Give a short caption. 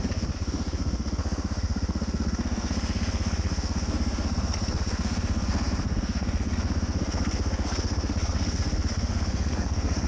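Single-cylinder dual-sport motorcycle engine running steadily while the bike is ridden along a rough muddy trail, with no big revving.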